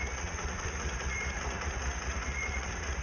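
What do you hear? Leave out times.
Steam traction engine running, its exhaust beating in a fast, even rhythm.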